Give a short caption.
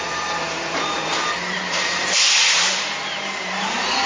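Front-loader garbage truck's CNG engine revving to power the hydraulic forks as they lift a dumpster over the cab and empty it into the hopper. Several bangs and crashes come as the trash drops and the steel container is shaken.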